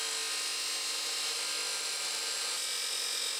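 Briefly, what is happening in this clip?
DeWalt cut-off saw cutting through 50 mm steel angle iron: a steady motor whine with the grinding hiss of the disc in the metal.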